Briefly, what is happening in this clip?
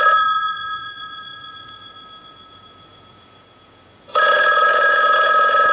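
Western Electric 500 rotary desk telephone's bell ringing on a standard ring cycle.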